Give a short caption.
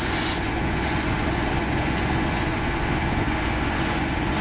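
Arc welding on a steel tube frame: a steady crackling hiss from the arc over a running engine.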